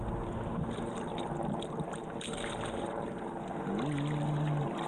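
Water splashing and dripping beside a kayak as a paddle lifts a rope line of crab-trap floats out of the sea. A sharp click about two and a half seconds in, and a short low hum about four seconds in.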